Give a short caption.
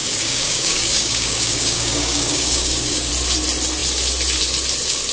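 Onion-tomato masala sizzling and bubbling in a hot non-stick kadai with water just added.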